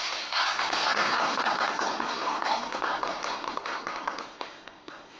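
A small group applauding, with individual hand claps standing out; the applause thins and dies away near the end.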